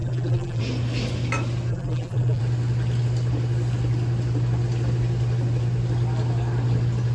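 Broth poured from a metal kettle into earthenware pots heating on gas burners, the liquid splashing into the hot pots, with a sharp metal clink about one and a half seconds in. A steady low hum underlies it all.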